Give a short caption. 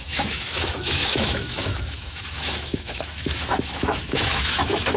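Scattered knocks and rustles from handling and movement.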